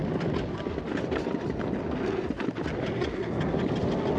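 Rustling and scraping of dirt and brush as an electric unicycle and its rider go through the bushes off-trail, with many small crackles and clicks over an even noise. There is no single loud impact.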